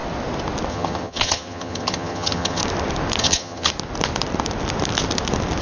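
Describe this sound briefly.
Small campfire of split fatwood kindling crackling, with irregular sharp snaps from the burning wood.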